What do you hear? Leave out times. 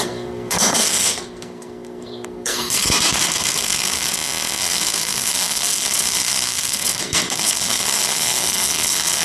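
Wire-feed welder arc crackling while welding a seam on a sheet-steel belt guard.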